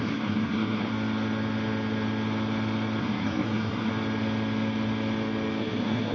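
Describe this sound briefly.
Quicksilver Challenger II light aircraft's engine and propeller droning steadily in level flight, heard from inside the cockpit.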